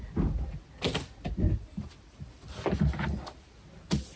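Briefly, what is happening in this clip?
Household objects being picked up, moved and set down on a dresser top while tidying a room: a scattered run of knocks, thuds and light clatter.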